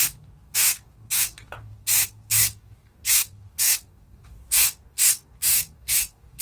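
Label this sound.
sanding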